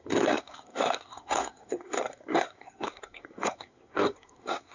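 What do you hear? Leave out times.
Close-miked eating sounds as a person chews mouthfuls of mutton curry and rice.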